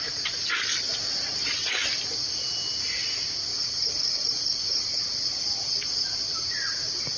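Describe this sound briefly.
Forest insect chorus: a continuous high, even buzzing.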